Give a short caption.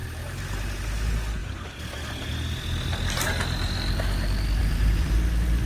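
An engine running and revving up and down, standing in for a toy off-road Jeep.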